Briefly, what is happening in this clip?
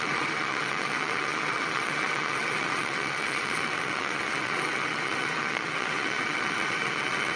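A fire engine's engine running steadily, pumping water to the hose lines. It makes an unchanging engine drone with a thin steady whine above it.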